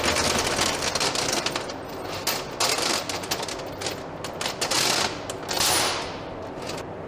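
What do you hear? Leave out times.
Steel tire chain links rattling and clanking against each other and a steel table as the chain is lifted and laid out, in several loud, irregular bursts of clatter.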